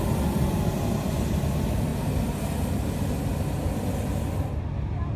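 Hot air balloon's propane burner firing with a loud, steady rushing noise, shut off for about half a second around four and a half seconds in and then fired again.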